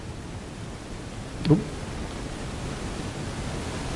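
Steady hiss of room noise that grows slightly louder, with one brief voice sound about halfway through.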